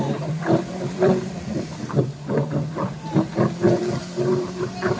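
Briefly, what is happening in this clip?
Suzuki Jimny engine running while stuck in deep mud and water.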